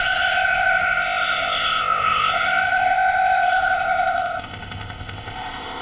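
A siren wailing, its pitch sliding slowly down and jumping back up, then stopping about two-thirds of the way through. A lower, steady tone follows near the end.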